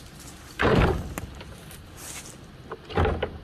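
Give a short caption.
Irregular wooden thumps and knocks as firewood rounds are handled and set into a pickup truck's bed.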